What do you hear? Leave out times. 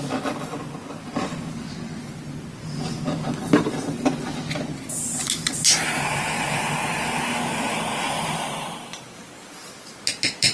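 A lighter clicked a few times and lit.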